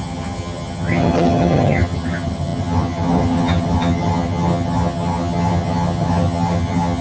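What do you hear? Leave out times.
6040 CNC router milling grade 5 titanium (Ti-6Al-4V): the spindle and axis motors make a steady low hum with a faint high whine.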